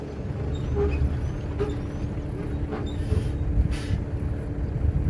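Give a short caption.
Diesel dump truck driving slowly and maneuvering on a dirt site, its engine rumbling and swelling as it nears.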